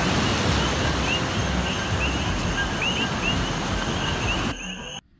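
Steady rush of ocean surf breaking on rocky shoreline, with wind on the microphone, and short high chirps repeating throughout. The rush cuts off about four and a half seconds in.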